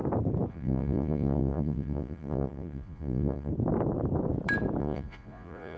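A metal softball bat hits the ball with one sharp ping about three-quarters of the way in, over steady background noise. Spectators start shouting right at the end.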